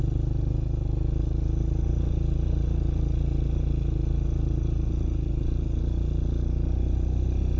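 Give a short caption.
Four-wheeler (ATV) engine running steadily as the quad is ridden along a rough, wet dirt track.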